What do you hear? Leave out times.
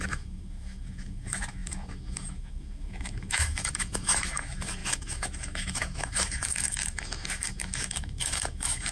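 Packaging being opened by hand: a small cardboard candy box and a crinkly plastic wrapper, rustling and tearing.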